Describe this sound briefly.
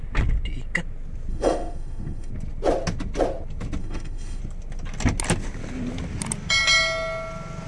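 A car's engine idles as a steady low hum, heard from inside the cabin, with a scattered series of knocks and clunks.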